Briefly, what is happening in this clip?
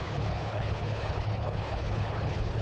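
A self-propelled John Deere forage harvester and the tractor hauling the silage trailer beside it, their diesel engines running under load at a steady drone while the harvester picks up grass for silage.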